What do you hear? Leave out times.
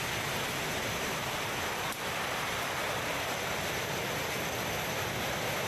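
Mountain river rushing over rocks: a loud, steady rush of water.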